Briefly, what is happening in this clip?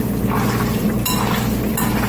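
Hands mixing a raw ground beef mixture in a bowl: soft squishing and rustling.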